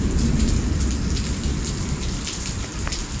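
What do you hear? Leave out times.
Heavy rain pouring down on wet asphalt, a steady hiss.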